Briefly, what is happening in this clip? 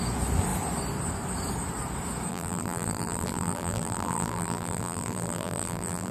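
Crickets chirping steadily, a faint high-pitched trill.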